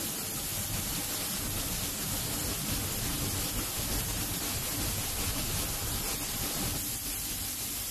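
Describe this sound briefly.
Automatic leather spray-finishing machine running: a steady hiss from the spray guns and booth machinery.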